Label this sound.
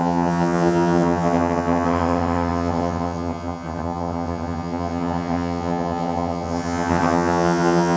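ocean waves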